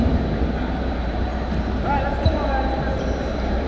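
A basketball bouncing on a hardwood court in a large, mostly empty arena over steady hall noise. One thump stands out about two and a half seconds in, just after a faint, distant shout.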